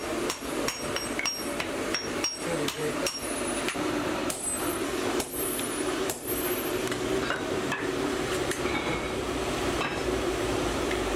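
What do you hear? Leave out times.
Hand hammer striking a red-hot steel sickle blade on an anvil in rapid, uneven blows, with a high metallic ring after many strikes.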